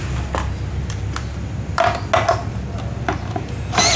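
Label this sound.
cordless drill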